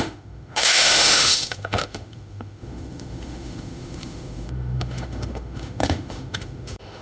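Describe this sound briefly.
Plastic lid of an instant biryani cup clicking and snapping as it is opened.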